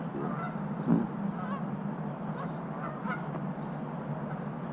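Geese honking, several calls, the loudest about a second in.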